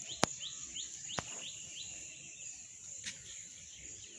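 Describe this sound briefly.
Countryside ambience: birds singing in repeated quick chirping phrases over a steady high insect drone. A few sharp clicks break in.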